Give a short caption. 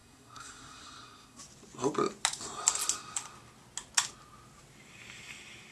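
The plastic twist-off cap of a small Pom Wonderful pomegranate juice bottle being unscrewed by hand.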